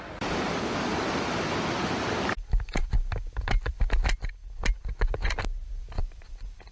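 A mountain river rushing steadily for about two seconds. Then wind buffets a GoPro microphone, and irregular sharp crunches and knocks come at two or three a second: footsteps on loose stones and gravel.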